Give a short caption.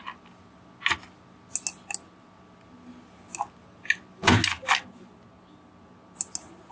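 Sparse, irregular computer keyboard keystrokes and mouse clicks.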